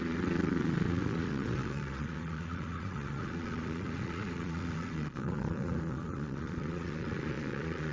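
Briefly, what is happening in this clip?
Diesel locomotive approaching slowly.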